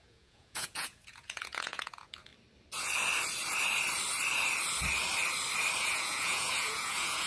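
Aerosol spray paint can: a couple of sharp clicks and a short rattle about half a second in, then a steady hiss of paint spraying starts suddenly about two and a half seconds in, laying on a second coat of yellow.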